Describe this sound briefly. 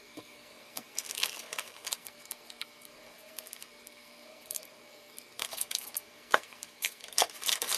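Handheld plastic craft border punches clicking as they are pressed through paper, among scattered paper and plastic-bag handling noises.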